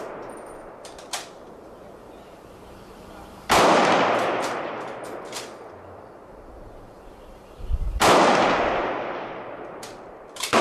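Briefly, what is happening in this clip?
Four rifle shots from a .308 Savage Impulse fitted with a 3-port muzzle brake.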